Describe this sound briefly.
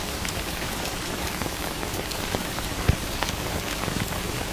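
A steady hiss scattered with many small crackling clicks.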